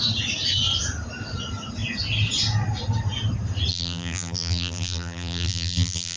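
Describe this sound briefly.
Many small birds chirping and twittering continuously in rapid overlapping calls.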